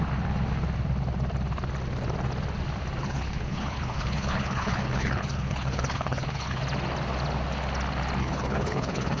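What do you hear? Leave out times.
AW101 Merlin helicopter running up close: rotor beat and turbine engines together in a loud, steady noise.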